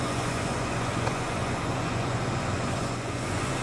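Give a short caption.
Fire engine's diesel engine running steadily while driving its water pump, a constant low drone.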